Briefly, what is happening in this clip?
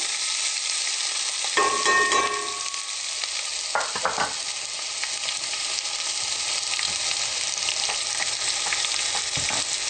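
Chopped onion sizzling steadily in hot oil in a pan, freshly added to a tempering of mustard seeds and chana dal. Short scraping and clinking strokes of a spoon stirring the pan come through the sizzle.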